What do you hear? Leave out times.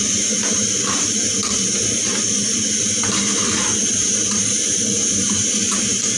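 Pot of jollof rice simmering with a steady hiss, with a few sharp clicks of a spoon against the aluminium pot.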